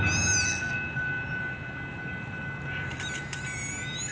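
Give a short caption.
Railroad grade-crossing warning bell ringing steadily while the crossing signals are active, over a low rumble. Birds chirp over it.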